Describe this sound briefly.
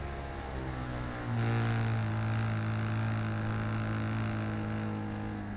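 Great Planes Slow Poke RC model airplane's engine running in flight, heard close up from a camera mounted on the plane.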